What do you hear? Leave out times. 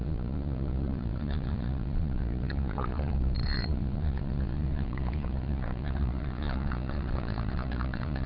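Luke Herod 1000 spinning reel.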